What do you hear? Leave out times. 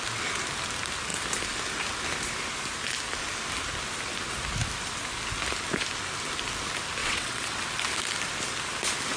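Footsteps crunching and crackling through dry leaf litter and twigs, at an irregular pace, over a steady hiss.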